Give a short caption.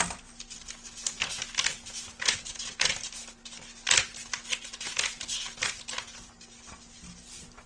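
Off-camera handling noises: irregular light clicks and rustling.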